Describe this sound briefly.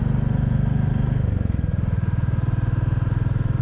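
Royal Enfield Classic 350 Reborn's single-cylinder engine running steadily through its stock exhaust.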